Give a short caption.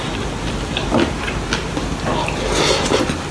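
Scattered clicks and smacks of a person eating rice with his fingers, chewing and picking food from a plate.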